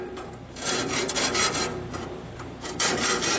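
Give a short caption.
Hand file being stroked across the teeth of a sawmill band blade to sharpen them.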